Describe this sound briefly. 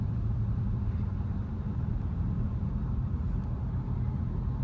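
Pickup truck cab noise while driving with a travel trailer in tow.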